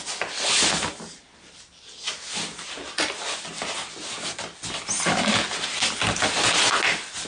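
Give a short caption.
Rustling and light clicking of a plastic blister-packed baby care kit and a fabric bag being handled as items are packed back into a diaper bag pocket.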